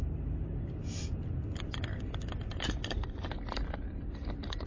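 Car cabin road noise while driving, a steady low rumble, with scattered clicks and scrapes from the phone being handled.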